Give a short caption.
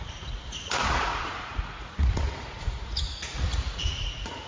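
Badminton rally: three sharp racket strikes on the shuttlecock.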